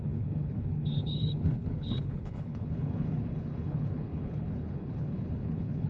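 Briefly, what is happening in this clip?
Steady road noise and engine hum of a taxi driving through city traffic, heard from inside the cabin.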